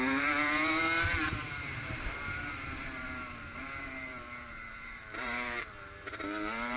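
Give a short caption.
Honda CR85R's 85cc two-stroke single-cylinder engine being ridden hard, its pitch climbing and dropping back again and again as the throttle is worked. There are scattered knocks.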